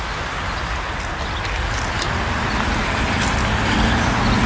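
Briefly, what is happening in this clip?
Steady outdoor noise.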